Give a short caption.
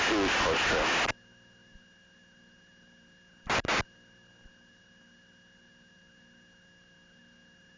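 Aircraft radio/intercom feed: a steady electrical hum with a few faint fixed whine tones.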